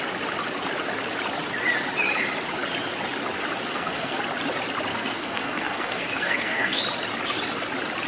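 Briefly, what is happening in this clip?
Steady running-water ambience like a trickling stream.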